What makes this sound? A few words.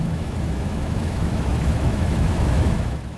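room noise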